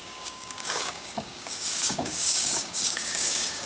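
Paper handling on a table: a stiff album page being turned and postcards shifted, with several soft bursts of rustling and sliding and a couple of light taps, busiest in the second half.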